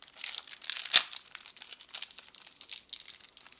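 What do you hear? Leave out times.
Clear plastic card sleeves and their packaging crinkling and rustling in the hands.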